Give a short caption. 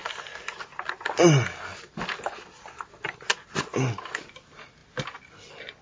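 Scattered plastic clicks and knocks as a Kirby Heritage II Legend's mini motor attachment is worked loose from its hose, with a few short strained grunts.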